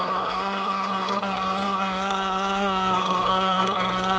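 Maxy's Cinco 2.0 nitro RC engine running steadily through its break-in, a high buzzing drone that holds an even pitch.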